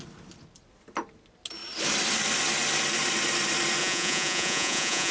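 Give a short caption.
Power drill driving a right-angled tool-post drill into the face of a metal workpiece on a lathe.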